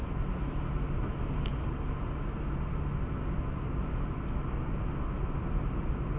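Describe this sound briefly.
Car driving at a steady speed: continuous engine and tyre road noise.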